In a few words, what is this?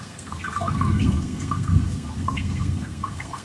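thunder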